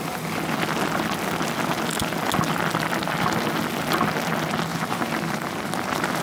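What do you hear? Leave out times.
Spicy instant-ramen broth with king crab legs boiling hard in a pot on a portable gas burner: a steady dense bubbling crackle.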